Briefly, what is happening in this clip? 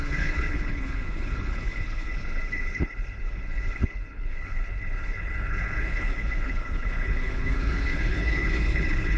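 Rotax hire kart's two-stroke engine heard onboard, its pitch rising and falling again and again as the kart accelerates and backs off through the laps.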